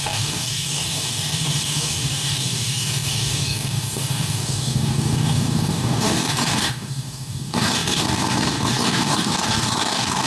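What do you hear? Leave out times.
Compressed air hissing from an air hose into a walk-behind tractor's front tyre as it is inflated on its rim.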